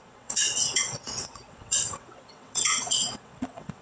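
Metal fork clinking and scraping against a glass plate while gathering food, in about half a dozen short bursts with brief pauses between.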